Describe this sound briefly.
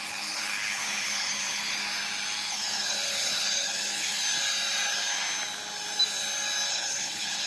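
Electric 450-size RC helicopter (Align T-Rex 450 Dominator) in flight: the motor and rotors give a steady whine with many overtones.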